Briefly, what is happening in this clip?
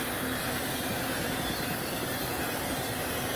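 Intermodal freight cars carrying highway trailers rolling past: a steady rumble and rattle of steel wheels on the rails, with faint high wheel squeal.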